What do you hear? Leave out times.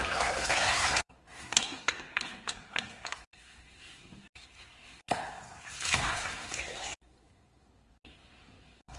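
Running water, heard in several short, abruptly cut bursts of rushing noise, as a wet miniature schnauzer is bathed.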